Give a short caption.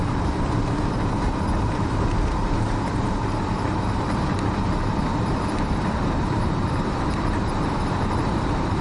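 Airbus A380 engines at takeoff power, heard inside the cabin during the takeoff roll.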